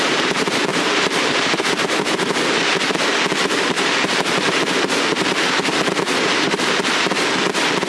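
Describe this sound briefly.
Firework cakes (multi-shot batteries) firing in rapid succession: a loud, dense, unbroken crackle of launches and bursts that goes on without a pause.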